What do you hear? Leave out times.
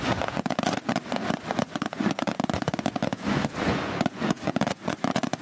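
Aerial fireworks display in full barrage.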